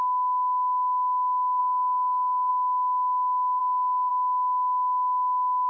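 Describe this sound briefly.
Continuous 1 kHz sine-wave test tone, the line-up tone that goes with colour bars, held at one pitch and level without a break.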